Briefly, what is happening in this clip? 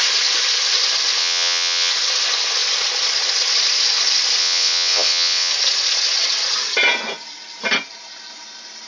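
Thick-cut bacon frying in a cast iron pot, a loud, steady sizzle.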